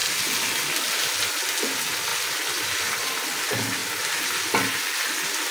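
Chicken leg pieces and onions sizzling steadily in hot oil in an aluminium pot while they brown. A spatula scrapes and knocks against the pot as the pieces are turned, with a sharper knock about three-quarters of the way through.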